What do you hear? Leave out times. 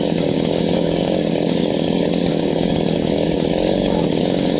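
Two-stroke chainsaw running steadily.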